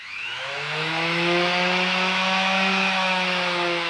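Bosch GEX 125 random orbit sander (290 W) switched on and running free in the air without sanding. Its motor whine rises in pitch over about the first second as it spins up, then runs steadily at its lowest speed setting.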